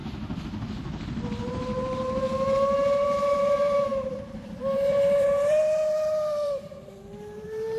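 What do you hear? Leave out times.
Steam locomotive whistles on a double-headed steam train (DR class 23 and class 01.10 locomotives) sound three long blasts, the third lower in pitch, over the train's rumble. Afterwards the passenger coaches roll past with a steady rumble.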